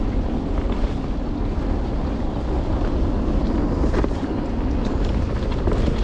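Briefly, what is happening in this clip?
Wind rushing over the camera microphone as a mountain bike rolls fast down a dirt trail, with the tyres rumbling on the ground and frequent clicks and knocks as the bike rattles over bumps.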